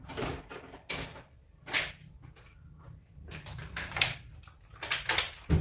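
Scattered rustles, clicks and knocks of household things being picked up and handled, including a sheet of paper, with a low thump about five and a half seconds in.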